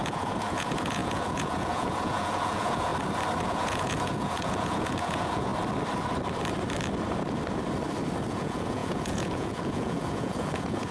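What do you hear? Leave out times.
Wind rushing over the microphone of a camera on a road bike moving at speed, with tyre noise from the road surface and a steady hum underneath.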